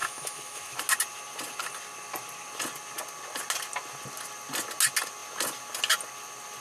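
Knife tapping on a plastic cutting board as raw chicken breast is cut into pieces: faint, irregular taps, a few a second at most, with a couple of louder ones, over a faint steady hum.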